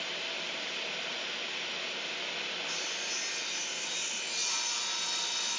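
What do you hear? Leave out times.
Bosch 4100-10 10-inch table saw running and ripping a sheet of quarter-inch MDF-core plywood.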